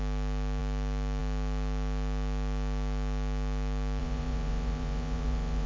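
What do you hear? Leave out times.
Steady electrical mains hum with many overtones over a layer of hiss, and nothing else: the empty soundtrack of a silent home-movie film transfer.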